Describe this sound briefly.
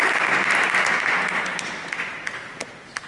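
A piano's final chord dies away.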